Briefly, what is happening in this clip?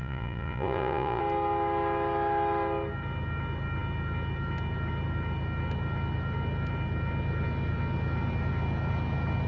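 Union Pacific diesel locomotive approaching on a freight train.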